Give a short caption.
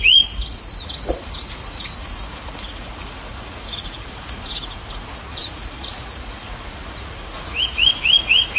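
A dog growls and barks in a run of loud calls.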